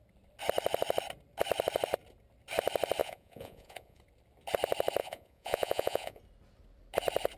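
Airsoft rifle firing six short full-auto bursts of about a dozen shots a second, each burst under a second long, plus a fainter short burst about three and a half seconds in.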